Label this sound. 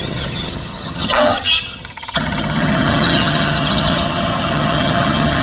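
firewood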